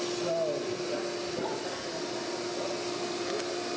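Steady machine drone with one constant hum note, like a running fan or motor, with faint voices in the background.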